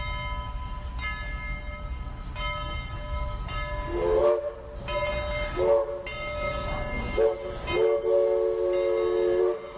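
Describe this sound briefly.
Southern Railway 4501 steam locomotive approaching, rumbling ever louder.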